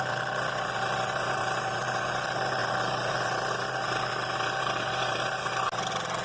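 Scroll saw running steadily, its blade cutting a ring from a half-inch poplar bowl blank along the pattern line, with the table tilted for an angled cut.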